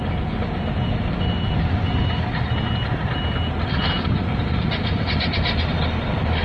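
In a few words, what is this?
motor scooter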